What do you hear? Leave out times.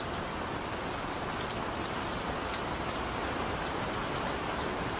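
Gentle, steady rain: an even hiss with scattered sharp taps of individual drops.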